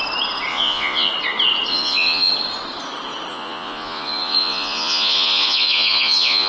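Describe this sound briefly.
Small birds chirping and trilling, many short overlapping calls.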